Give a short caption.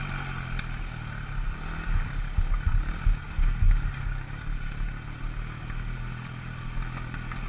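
KTM dirt bike engine running at fairly steady, low revs over a rough dirt trail, with knocks and thumps from the bumps.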